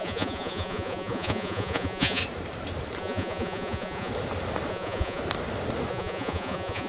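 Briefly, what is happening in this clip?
Wood campfire crackling.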